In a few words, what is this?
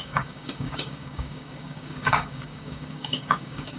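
mouse click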